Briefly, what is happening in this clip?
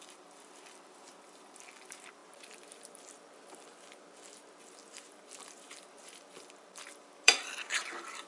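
Metal spoon clinking and scraping against a ceramic plate while stirring spices and chopped seasonings into a wet curry paste. There are about ten sharp clinks scattered through.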